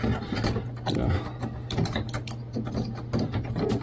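Hard plastic LEGO pieces clicking and rattling as fingers fit a broken-off section back onto a built model: a run of light, irregular small clicks.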